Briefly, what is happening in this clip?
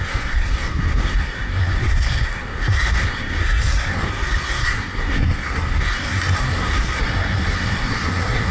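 Wind buffeting the microphone of a camera carried by a skier going downhill, a steady low rumble with the hiss of skis sliding over the snow.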